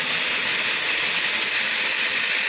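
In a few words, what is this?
water sprayer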